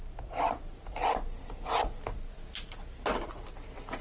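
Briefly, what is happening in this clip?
Cardboard trading-card boxes being handled, with scattered light knocks and rubbing.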